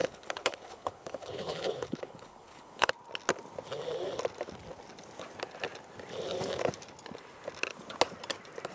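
Metal climbing hardware, jumar ascenders and carabiners, clicking and clinking in sharp irregular taps as a climber ascends a fixed rope. A strained breath comes about every two and a half seconds.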